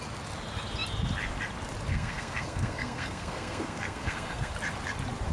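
Ducks quacking: a scattered run of short, repeated calls.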